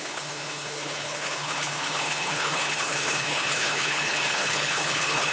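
Cable clip and nail assembly machine running: a dense, steady mechanical noise over a constant low hum, with a thin high whine coming in about one and a half seconds in.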